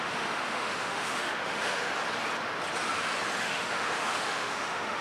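Intermodal freight cars carrying highway trailers rolling past on a Florida East Coast Railway train. Their wheels on the rails make a steady noise.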